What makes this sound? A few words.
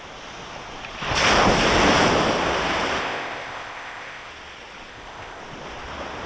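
ocean waves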